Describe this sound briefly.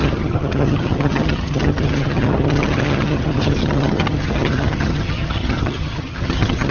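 Heavy wind rumble on the camera microphone from a mountain bike descending at speed, with tyres rolling on dirt singletrack and a stream of short rattles and knocks from the bike over bumps.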